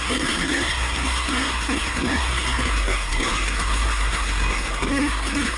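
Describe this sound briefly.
Off-road vehicle engine revving up and down over rough trail.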